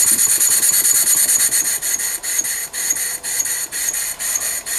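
Stuart 10V single-cylinder model steam engine running on compressed air: a quick, even beat of exhaust puffs that slows and gets quieter about two seconds in. The engine is running well, with its valve timing still slightly retarded (air admitted just after top dead centre).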